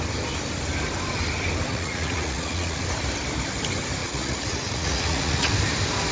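Low, steady outdoor rumble with a few faint clicks.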